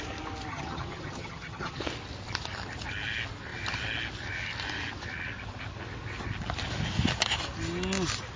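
Ducks quacking, a quick run of about five raspy calls midway, over a steady low rumble.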